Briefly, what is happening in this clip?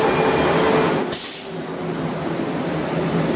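Queensland Rail electric multiple-unit train running past close by.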